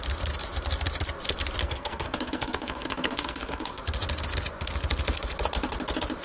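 Keys of an ASUS TUF Gaming F15 laptop keyboard being typed on: a fast, continuous run of key clicks with a few brief pauses.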